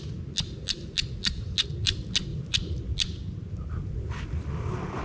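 Steel striker scraping down a piece of flint, about ten sharp strikes at about three a second, showering sparks onto char cloth. The strikes stop after about three seconds once the char cloth has caught an ember, and a soft breathy hiss of blowing on the ember follows near the end.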